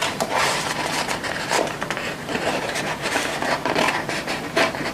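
Scissors snipping through a sheet of patterned scrapbooking paper, a few separate cuts, with the paper rustling as it is turned between them.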